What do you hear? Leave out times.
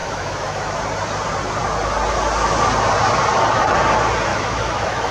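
Steady outdoor background hiss.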